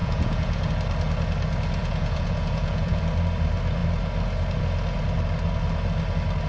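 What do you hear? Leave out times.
Ford 500 tractor's engine idling steadily.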